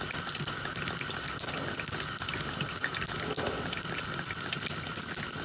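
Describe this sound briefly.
A thin stream of tap water trickling steadily into a bathroom sink.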